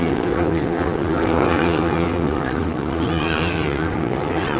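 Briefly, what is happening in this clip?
A steady mechanical drone made of several held tones, with higher chirps and distant voices above it.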